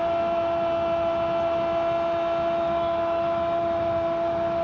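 A television football commentator holding one long, unbroken 'goooool' shout at a steady pitch to celebrate a goal, over the noise of the stadium crowd.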